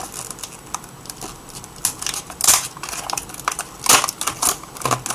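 Clear plastic blister pack being pulled and cracked open by hand: crinkling rustle with several sharp plastic snaps, the loudest about two and a half and four seconds in.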